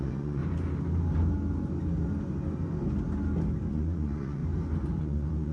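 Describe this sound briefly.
Cat 568 log loader's diesel engine running steadily under hydraulic load as the grapple swings and sets pulp logs onto a log truck.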